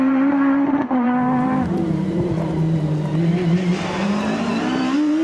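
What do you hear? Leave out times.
Peugeot 306 Maxi rally cars' high-revving four-cylinder engines driven flat out, several cars in turn. The pitch climbs through the gears and drops sharply on lift-offs and downshifts for corners.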